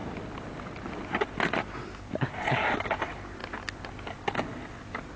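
Scattered sharp clicks and knocks over faint hiss, with two loud clacks close together about one and a half seconds in and a short scrape a little later.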